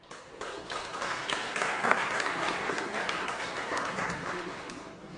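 Audience applauding: many hands clapping, building up within about a second and fading toward the end.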